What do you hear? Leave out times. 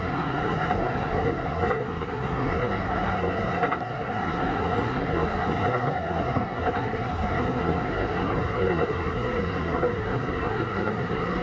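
Running sound from aboard a Kintetsu 1201 series electric train: steady rolling noise under a held tone.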